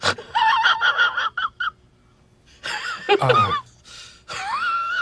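A man's voice making high-pitched, wavering squeaky whines and gasps: short broken bursts at first, then a longer wobbling note near the end.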